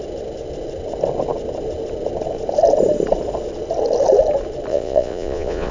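Muffled gurgling and sloshing of shallow water heard underwater through a submerged camera's housing, swelling twice in the middle, with a few faint ticks.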